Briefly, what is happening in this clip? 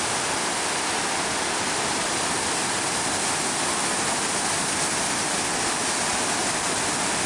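Ocean surf breaking and washing up on a beach: a steady, unbroken rush of water.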